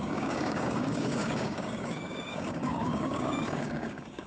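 Kid Trax 12-volt battery-powered kid's zero-turn ride-on mower driving on wet asphalt: its plastic wheels rumble and its electric drive motors give a faint whine. The sound drops off shortly before the end.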